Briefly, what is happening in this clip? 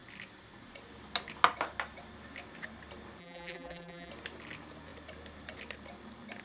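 A raw egg tipped into a mixing bowl and beaten with a silicone spatula: wet squishing and stirring.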